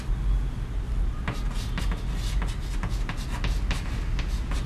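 Chalk writing on a chalkboard: a run of short, irregular scratches and taps as letters are written, over a steady low hum.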